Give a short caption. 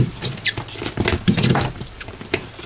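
Victorinox pocketknife blade slicing through packing tape on a cardboard mailing box, with the tape ripping and the cardboard scraping in irregular short strokes.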